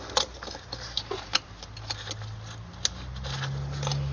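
A few sharp, small plastic clicks and taps as wiring harness connectors are handled and pressed onto the ignition coils of a BMW S65 V8, over a faint low hum.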